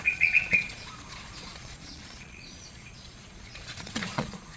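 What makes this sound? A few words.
animal calls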